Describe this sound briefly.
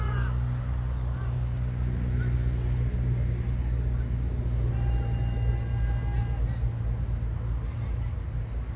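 Open-air football match sound: players' distant shouts and calls over a steady low rumble.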